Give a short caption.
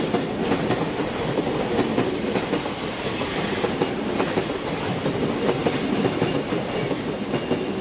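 Container freight train of flat wagons rolling steadily past, with a continuous rumble of wheels on rail and a clickety-clack over the rail joints. Several brief high-pitched wheel squeals come and go.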